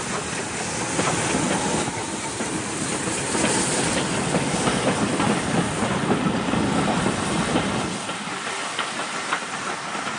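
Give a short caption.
BR Standard Class 2 2-6-0 steam locomotive No. 78019 passing with its train of coaches.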